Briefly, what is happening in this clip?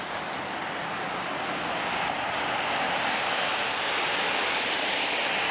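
Steady traffic noise from a city street, a continuous rushing hiss of tyres on a wet, slushy road.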